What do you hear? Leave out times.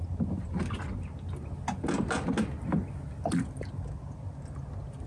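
Irregular knocks, clicks and rattles from metal transport crates and a plastic watering can as the crates' water troughs are filled.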